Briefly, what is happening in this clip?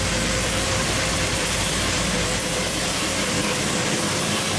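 Supercharged 540 cubic-inch big-block Chevy V8, with a belt-driven blower and twin carburettors on top, running loud and steady on an engine dyno.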